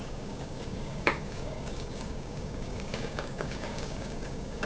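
Thin disposable plastic glove being worked onto a hand: a few soft crinkles and small clicks, with one sharper click about a second in.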